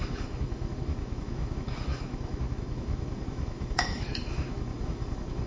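Metal spoon stirring dry flour mix in a glass mixing bowl: a few soft scraping strokes about two seconds apart, with a sharper clink of the spoon against the glass about four seconds in.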